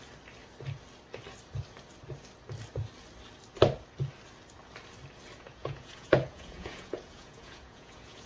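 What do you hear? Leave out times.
A gloved hand kneading blanched chwinamul greens with doenjang and gochujang paste in a plastic bowl: soft, irregular squishing and patting, with a few sharper taps.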